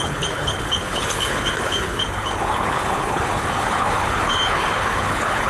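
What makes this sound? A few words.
gas detector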